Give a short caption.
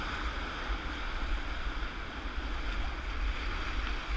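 Whitewater rapid rushing and churning right around a kayak, with low buffeting thumps.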